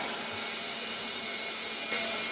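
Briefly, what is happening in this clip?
4-axis aluminium-profile CNC machining center running: a steady hiss of machine noise over a low hum.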